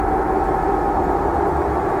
Sound effects > Other
Wind effect
Created in Audacity by blowing very gently into mic with a little distortion and sliding stretch.